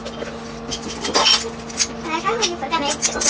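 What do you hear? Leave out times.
A squeeze-handle batter scoop clicking and tapping against a metal muffin tin as chocolate muffin batter is dropped into paper liners, over a steady low hum.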